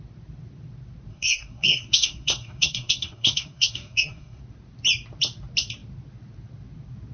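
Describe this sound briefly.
Red rubber squeaky toy squeaking as a small dog bites and chews it.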